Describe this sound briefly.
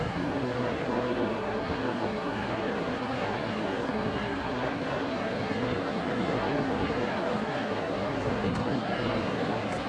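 Airbus A330-243F freighter's twin Rolls-Royce Trent 700 turbofans at takeoff power during the takeoff roll: a loud, steady, unchanging jet noise.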